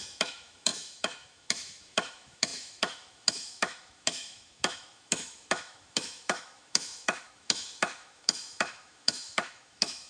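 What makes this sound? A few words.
chopping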